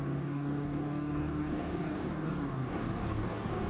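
Ford 7.3 Power Stroke turbodiesel V8 running under way, heard from inside the truck's cab, with a steady drone that drops lower about three seconds in.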